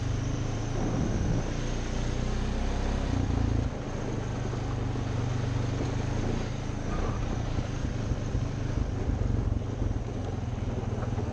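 Honda utility ATV's single-cylinder four-stroke engine running steadily as it is ridden, easing off a little about three and a half seconds in.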